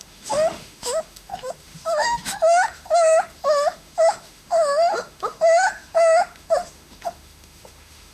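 Puppies whining and whimpering: a rapid string of short, high, wavering cries, about two to three a second, that stop a little before the end.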